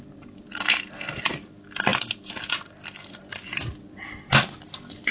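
Homemade glue-based slime being stretched and pulled apart by hand: a few short, irregular crackling, tearing squelches, with one sharp snap near the end.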